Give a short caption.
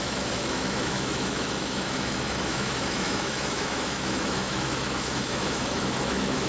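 Steady jet-turbine running sound at a parked business jet: a constant roar with a thin, steady high-pitched whine.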